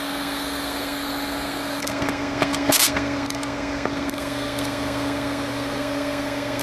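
A steady electrical hum, with a few sharp clicks and a short, louder clatter about two and a half seconds in.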